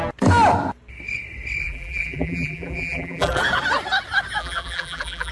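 Crickets chirping: a steady high chirp repeating about twice a second, the typical crickets-for-silence comedy effect. It is preceded by a brief loud burst with a falling glide and followed by a busier, fainter mix of sounds.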